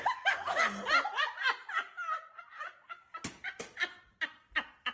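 Women laughing hard, with quick high rising-and-falling bursts of laughter. A few sharp knocks come in past the middle.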